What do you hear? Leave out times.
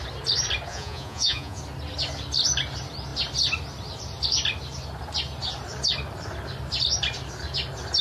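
Small birds chirping.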